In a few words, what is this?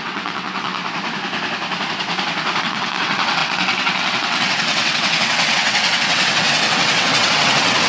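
steam locomotive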